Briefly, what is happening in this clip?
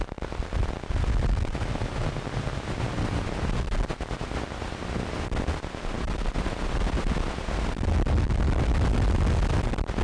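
Loud, harsh crackling static from the audio of an analog FPV video-link recording, with a couple of brief dropouts.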